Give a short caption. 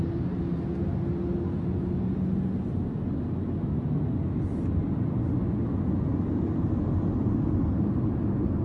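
Cabin noise of a 50-series Toyota Prius hybrid on the move: a steady low road and drivetrain rumble.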